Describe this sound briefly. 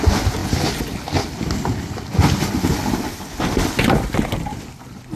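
Demolition of a packed-earth roof: irregular pickaxe blows and scraping, with earth and rubble crumbling and falling, and a wooden pole knocking as it is levered against the roof.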